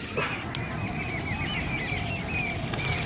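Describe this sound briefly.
Small birds chirping in many short, quick repeated calls.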